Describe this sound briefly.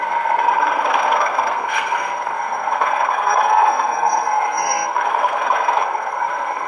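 Model Class 37 diesel locomotive's DCC sound decoder playing a Legomanbiffo Class 37 engine sound through twin 20x20x7 mm megabass speakers.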